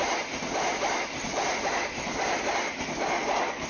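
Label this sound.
train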